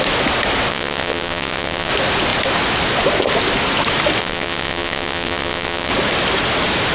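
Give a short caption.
Underwater reef ambience: a steady hiss of water with scattered sharp clicks and crackles at irregular intervals.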